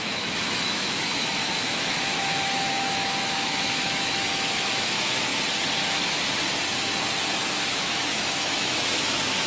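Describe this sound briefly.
Breakfast cereal processing line running: a steady, loud rush of machinery noise from its electric motors and conveyors, with a faint whine that comes and goes over it.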